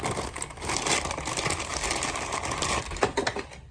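Packaging rustling and crinkling with many small clicks as a weighted sleep mask is unwrapped by hand, easing off near the end with a few last crackles.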